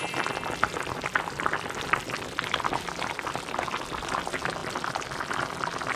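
Pot of beef stew boiling: a steady, dense run of small bubbling pops.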